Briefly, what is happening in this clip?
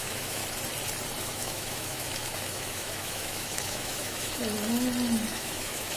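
Boiled jackfruit seeds and green chillies sizzling steadily in oil and a little gravy in a pan.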